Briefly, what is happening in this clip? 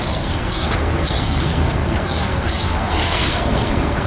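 Dry pastel stick scratching and rubbing across sketchbook paper in short strokes, with short high chirp-like ticks in quick runs over a faint steady outdoor background.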